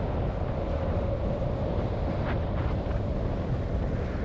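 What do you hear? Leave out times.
Wind rushing over an action camera's microphone at downhill longboarding speed, with the steady roll of longboard wheels on asphalt underneath.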